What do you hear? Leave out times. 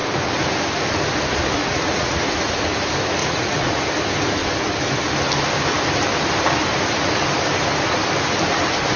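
Heavy rain beating down, a steady, even hiss of downpour that holds at the same level throughout.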